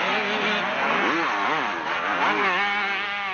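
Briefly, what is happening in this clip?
Several two-stroke motocross bikes racing, their engine notes overlapping and repeatedly rising and falling as the riders open and close the throttle and shift.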